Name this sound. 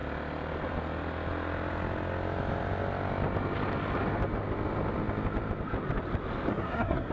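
motorcycle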